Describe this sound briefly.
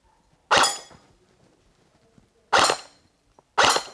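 G&G M1 Garand airsoft electric gun firing single shots at plate targets.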